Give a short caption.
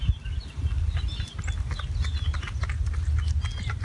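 Wild turkeys feeding on gravel: many quick pecking and scratching clicks, with short chirping calls and a few falling yelps from the flock, over a steady low rumble.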